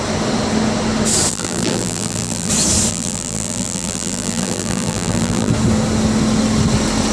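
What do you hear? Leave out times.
Trains moving through a station.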